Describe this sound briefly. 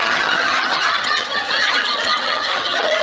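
Loud, continuous laughter with no break.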